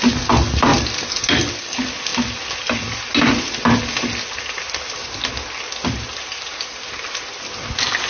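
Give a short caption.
Onion and green pepper sizzling in oil in a small non-stick frying pan, stirred with a metal spoon that clicks and scrapes against the pan.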